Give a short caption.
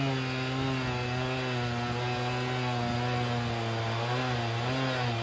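Stihl MS 880 two-stroke chainsaw in a Logosol F2 chainsaw mill, running flat out under load as it rips a slab along a spalted yew log. The engine note holds steady and dips briefly a couple of times as the cut loads it.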